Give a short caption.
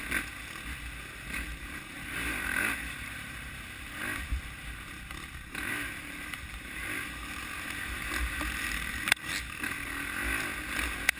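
Dirt bike engine heard from on board, its revs rising and falling as the bike is ridden along a rough woods trail, with occasional knocks from the bike over the ground.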